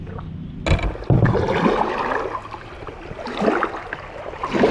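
Kayak paddle strokes: the blades swish and splash through the river water in surges every second or so. A couple of sharp knocks come as the paddling starts, about a second in.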